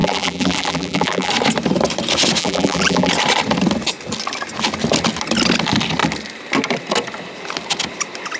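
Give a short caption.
A thick, foam-and-felt-backed vinyl floor sheet is unrolled, dragged and flexed over a plywood floor, giving a dense run of rustles, scrapes and knocks.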